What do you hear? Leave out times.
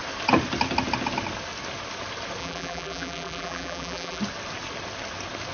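Masala gravy sizzling steadily at a low level in a stainless steel pan as koftas are set into it one at a time. A few light clicks.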